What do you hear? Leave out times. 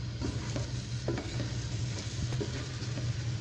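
Mixed vegetables sizzling in oil in a metal pot over a high flame while a spoon stirs and scrapes through them, with scattered knocks of the spoon against the pot.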